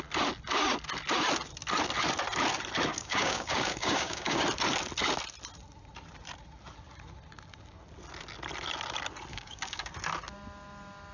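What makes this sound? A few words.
gravel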